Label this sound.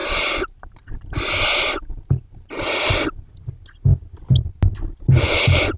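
barn owl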